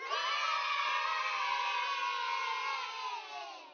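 A crowd of children cheering and shouting together, many voices at once, starting suddenly, holding steady, then dropping slightly in pitch and fading out near the end.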